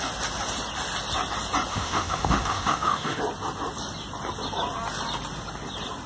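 German shepherd panting softly, with faint gnawing as it mouths its ring toy.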